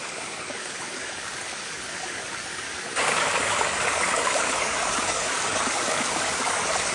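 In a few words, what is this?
stream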